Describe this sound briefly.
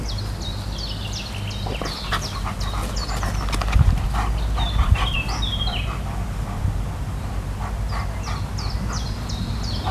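Central Asian Shepherd Dogs panting while they play-fight.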